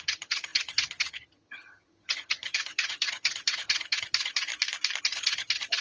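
Black Posca acrylic paint marker being primed to get the paint flowing: a fast, even run of clicks, several a second, with a short break about one and a half seconds in.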